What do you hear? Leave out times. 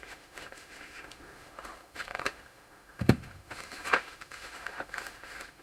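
Silver plastic mailer bag crinkling and tearing as it is opened by hand, in a run of scattered rustles.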